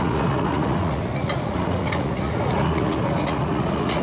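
Squid stir-frying in a small metal pan over a gas burner: a steady low rush of burner and frying noise, with a few light clicks of metal chopsticks against the pan.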